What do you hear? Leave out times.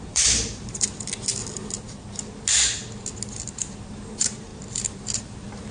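Victorinox Explorer Swiss Army knife tools being opened and snapped shut on their springs.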